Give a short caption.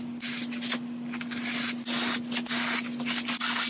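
A wide flat bristle brush stroking and tapping across a wet oil-painted canvas in many short, soft strokes, blending paint.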